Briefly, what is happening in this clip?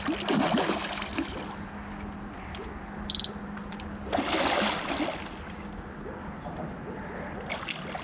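A large hooked leather carp splashing and thrashing at the water's surface while it is played in close to the bank.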